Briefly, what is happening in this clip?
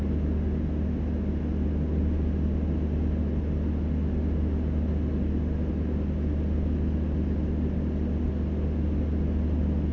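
Steady drone of the diesel generator sets in an end-on-generation power car, which supply the train's power for air conditioning, lights and fans. It is a deep, even hum with no change in pitch or level.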